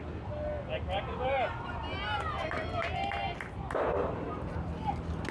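Several young girls' voices shouting and chanting over one another, with a few sharp claps or knocks a little past the middle, a loud burst of noise about three and a half seconds in, and one sharp crack just before the end.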